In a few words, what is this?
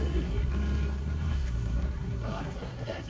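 car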